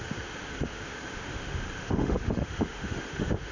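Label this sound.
vehicle engine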